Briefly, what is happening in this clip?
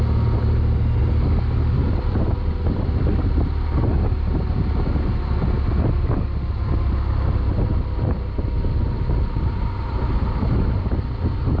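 BMW GS adventure motorcycle engine running at a steady cruising speed.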